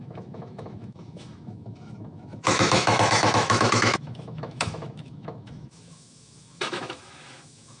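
A ratcheting mechanism clicking rapidly, about ten clicks a second for about a second and a half, as a clamp is tightened on a glue-up. A few faint knocks follow.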